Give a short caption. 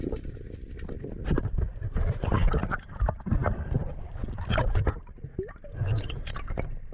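Underwater sound of moving water: gurgling and sloshing over a low rumble.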